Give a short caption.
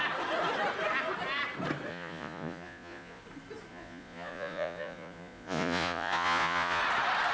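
Studio audience laughing.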